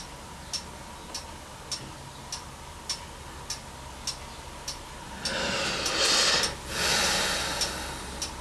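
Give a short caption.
A clock ticking steadily and faintly, with a few brief soft rushing noises.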